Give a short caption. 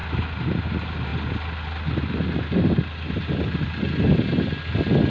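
Diesel tractor engine running steadily as its front-end loader lifts and carries a bucket load, with uneven low rumbling over the steady hum.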